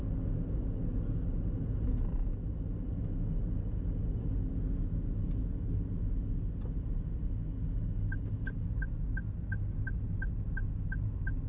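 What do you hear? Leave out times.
Steady low rumble of road and engine noise heard inside a moving car's cabin.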